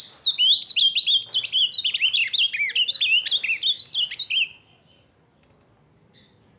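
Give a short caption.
Caged male ultramarine grosbeak (azulão) singing.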